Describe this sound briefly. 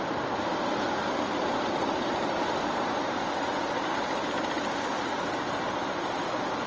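Surf breaking and washing onto the shore: a steady rush of noise that swells a few times.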